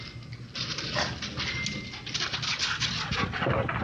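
Husky dogs moving about on snow, with an irregular crackly patter and a few louder knocks near the end.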